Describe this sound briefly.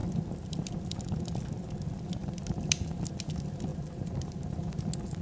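Fire in a clay stove burning with a steady low rumble and scattered sharp crackles.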